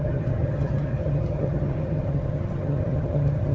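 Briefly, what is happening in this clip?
Passenger train running, heard from inside the carriage: a steady low rumble of wheels and running gear.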